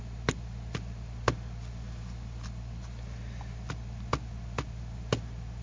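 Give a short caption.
Ink dauber dabbed again and again onto wet ribbon on a craft mat.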